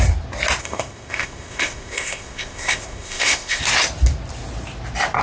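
Cardboard pen box being slid open and a fountain pen in a clear plastic sleeve pulled out of it: an irregular string of short scrapes, taps and crinkles, the sharpest about a third of half a second in and again around three seconds in.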